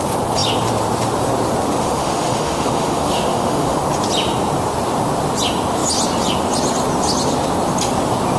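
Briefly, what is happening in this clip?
Outdoor ambience.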